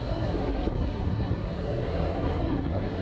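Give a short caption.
Honda NC750's parallel-twin engine running under way, with wind and road noise.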